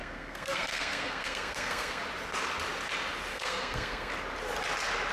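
Irregular sharp clacks and knocks of hockey sticks and puck during ice hockey play, about a dozen over a few seconds, over a steady rink hiss.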